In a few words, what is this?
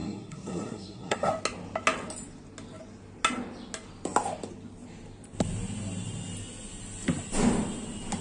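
mixer grinder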